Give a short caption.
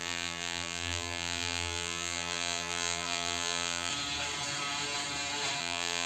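Braun Series 3 ProSkin 3010s electric foil shaver running steadily as it is moved over beard stubble: a continuous motor buzz with a high cutting hiss.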